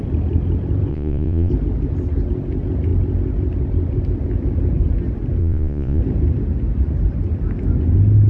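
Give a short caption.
Car engine running and road rumble, heard from inside a car driving slowly.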